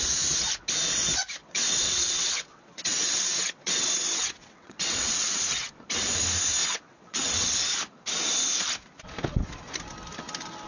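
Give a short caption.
Cordless drill boring a row of holes through thin aluminum sheet.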